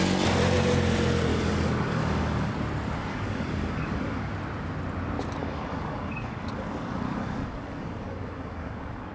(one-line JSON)
{"title": "Dublin, Valdivia, Los Ríos, Chili - LCQA AMB VALDIVIA RESIDENTIAL EVENING CAR PASSING DOGS BARK MS MKH MATRICED", "date": "2022-08-25 19:30:00", "description": "This is a recording of a street located in Valdivia during evening. I used Sennheiser MS microphones (MKH8050 MKH30) and a Sound Devices 633.", "latitude": "-39.84", "longitude": "-73.24", "altitude": "16", "timezone": "America/Santiago"}